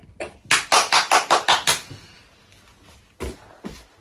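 A quick run of about seven sharp hand slaps, roughly six a second for just over a second, followed near the end by a couple of faint taps.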